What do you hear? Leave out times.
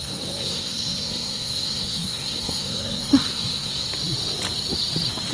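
Steady, high-pitched chorus of insects shrilling in the vegetation.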